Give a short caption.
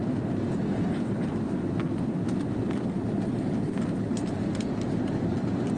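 Steady cabin noise of an Airbus A330-300 climbing after takeoff: the drone of engines and airflow heard inside the cabin from a window seat, strongest low down, with a few faint ticks.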